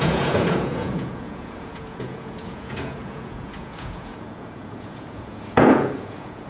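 Glass baking dish slid out along a metal oven rack with a scraping rustle lasting about a second, then, near the end, set down on a wooden cutting board with one sharp knock.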